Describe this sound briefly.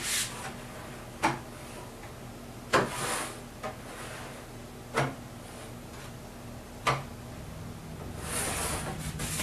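Wide metal spreading knife scraping wet acrylic gesso across gatorboard in a series of short strokes, with a few sharp clicks between them.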